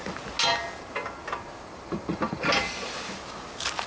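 A sharp metallic clink about half a second in, with a brief ring, then several lighter clicks and a short rustle: metal climbing anchor gear being handled and repositioned.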